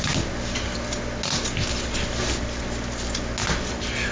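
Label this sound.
clicking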